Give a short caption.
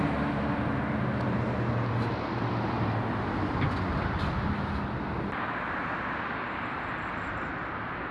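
Road traffic passing on a dual carriageway.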